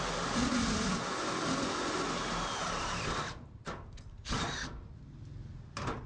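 Cordless drill driving a step drill bit through 1.2 mm metal plate, the bit cutting the hole out to its 20 mm step. The drilling stops about halfway through, followed by a few short separate noises.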